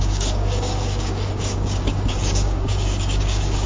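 Permanent marker writing on paper: a run of short, irregular scratchy pen strokes as letters are formed, over a steady low hum.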